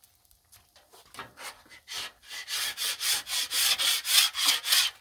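A griddle scraper scraping the steel cooking surface of a Blackstone flat-top griddle in quick repeated strokes, about three a second. It is faint at first, grows louder, and stops shortly before the end.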